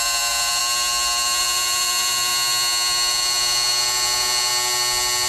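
Small electric motor and gearbox of a motorized Walthers model bascule bridge whining steadily while raising the span, running at 5 volts. The pitch holds constant without rising or falling, the sign of a loose, free-running linkage rod with no tight spots loading the motor.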